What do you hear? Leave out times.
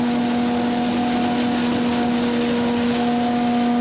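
2005 Pik Rite 290 tomato harvester running at work, a loud, steady machine drone with a constant low hum that never changes pitch.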